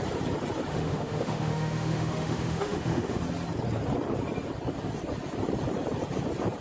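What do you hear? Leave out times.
Steady engine rumble and road noise of a moving vehicle on the road, with tyre and wind noise; the low engine hum shifts in pitch a few times.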